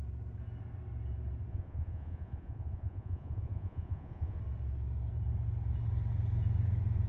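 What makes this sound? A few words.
freight train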